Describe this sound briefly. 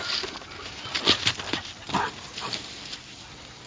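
Two dogs play-wrestling: a continuous, irregular run of scuffles, paw steps and breaths.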